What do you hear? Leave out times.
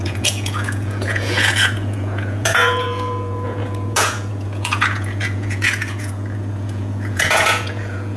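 Eggs being cracked one after another with a table knife: repeated sharp taps of the blade on the shells and clinks against a glass mixing bowl, over a steady low hum.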